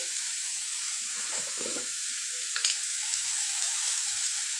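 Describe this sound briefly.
Diced bottle gourd frying with a steady sizzle in a steel kadhai, with scattered scrapes and clinks of a metal spatula stirring against the pan.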